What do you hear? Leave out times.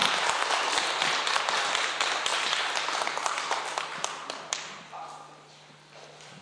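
Audience applauding.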